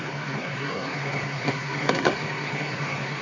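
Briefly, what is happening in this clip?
Desktop 3D printer running with a steady hum and whine, a few short tones changing pitch now and then. Sharp clicks and taps are scattered through it as the printed plastic part is handled.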